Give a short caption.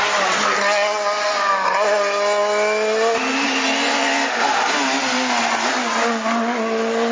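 Rally car engine at high revs on a tarmac stage, its pitch climbing within each gear and dropping sharply at the gear changes.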